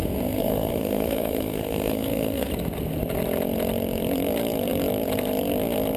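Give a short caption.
Dirt bike engine running hard, its revs rising and falling again and again with throttle and gear changes.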